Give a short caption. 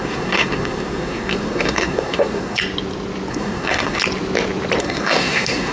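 Close-miked biting and chewing of crunchy food: scattered crisp crunches.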